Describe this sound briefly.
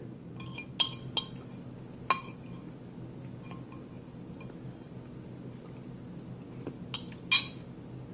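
Metal spoon clinking against a ceramic plate while scooping food.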